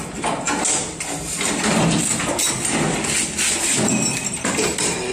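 Irregular metal clunks, knocks and scraping as a Volkswagen Beetle's transaxle and swing-axle assembly is pried and dragged off the chassis.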